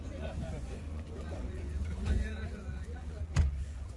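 Steady low rumble inside the cab of a Chevrolet Damas microvan, with faint voices in the background and a single sharp click about three and a half seconds in.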